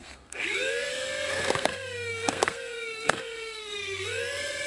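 Kraken flywheel motors of a custom solenoid-driven Nerf blaster on a 3S battery spin up with a rising whine about half a second in, then hold a high whine. Sharp clicks of darts being fired come over it in small quick bunches. The whine sags slowly between shots and jumps back up about four seconds in.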